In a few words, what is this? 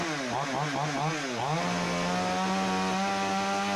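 chainsaw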